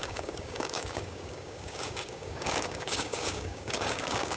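Toy packaging being handled and torn open: irregular crinkling and rustling, with two sharp clicks about a second in.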